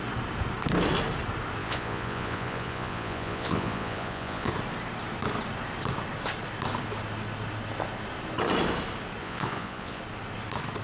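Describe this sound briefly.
Basketball bouncing on a concrete driveway: single sharp bounces at irregular gaps.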